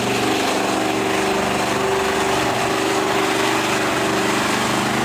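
Pickup truck engine held at high, steady revs as the truck churns through a deep mud bog, the engine note staying at one pitch throughout.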